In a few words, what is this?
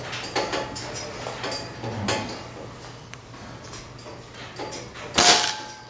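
clicks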